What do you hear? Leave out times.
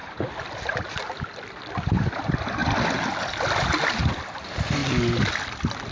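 Wet bag net being hauled in over the side of a wooden boat, with water splashing and sloshing and irregular knocks against the hull.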